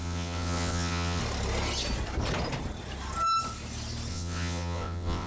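SHERP all-terrain vehicle's diesel engine running with a steady low hum, its big tyres crunching over gravel. A short high beep sounds about halfway through.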